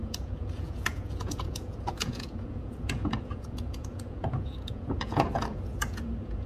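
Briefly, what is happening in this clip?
Scattered light plastic clicks and knocks from hands working among connectors, hoses and intake parts in a car's engine bay, bunched in short flurries over a steady low hum.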